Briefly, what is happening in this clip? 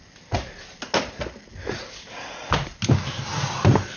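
Irregular knocks and thumps with some rustling from handling a phone while walking, about seven hits in all.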